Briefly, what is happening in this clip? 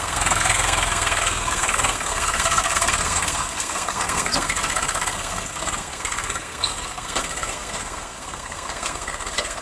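Diesel engines of farm tractors with loaded soil trailers running, along with a backhoe loader working.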